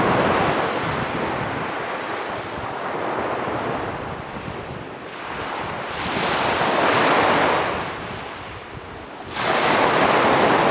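Small sea waves breaking and washing up on the shore. They come in surges: one at the start, another swelling about six and a half to seven and a half seconds in, and a sudden one about nine and a half seconds in.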